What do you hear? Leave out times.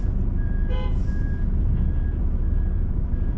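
Small car's engine running, heard from inside the cabin.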